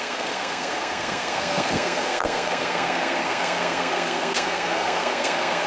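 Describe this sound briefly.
A lighter being struck to relight a gas oven's pilot light.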